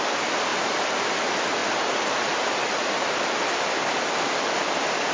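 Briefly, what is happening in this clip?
Steady rush of water over the rocky steps and rapids of a waterfall, with no change in level.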